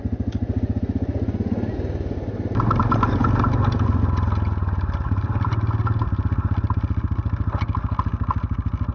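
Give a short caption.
ATV engine running at trail speed, its note shifting with the throttle several times.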